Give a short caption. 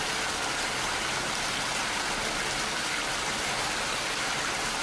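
Steady rain falling: an even hiss that does not let up.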